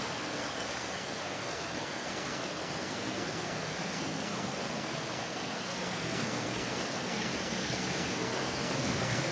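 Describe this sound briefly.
Several postwar Lionel O-gauge trains running at once on three-rail track.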